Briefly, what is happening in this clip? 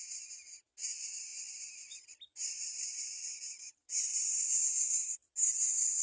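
Greater coucal nestling hissing as it begs while being fed.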